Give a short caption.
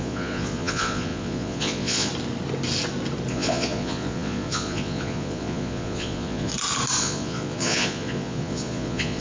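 Crab legs being eaten by hand: shell pieces cracked and picked apart, with chewing and mouth sounds. Scattered sharp cracks and clicks.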